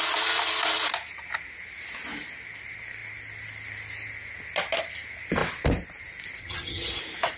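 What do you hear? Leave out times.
Scattered plastic clicks, knocks and scrapes as the plastic housing of a Black & Decker Pivot handheld vacuum is handled and its screws are worked with a screwdriver.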